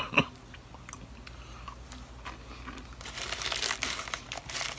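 A few chewing and mouth sounds at the start, then a plastic wrapper crinkling for about two seconds from a little past two and a half seconds in.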